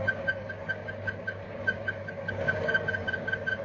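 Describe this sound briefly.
Small metal lathe running with a 6 mm drill bit in the tailstock set to bore down the centre of the workpiece.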